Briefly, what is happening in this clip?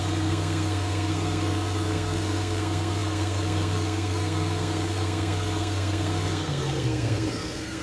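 Fadal 4020HT vertical machining center's spindle running at speed.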